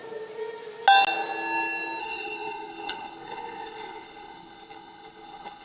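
A metal altar vessel struck once, giving a bright clink that rings on for about three seconds, then a fainter tap about two seconds later.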